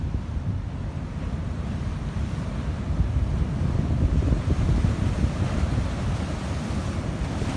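Heavy ocean surf breaking on a rocky shore, a continuous roar that builds, then foaming water washing over the rocks near the end. Wind buffets the microphone.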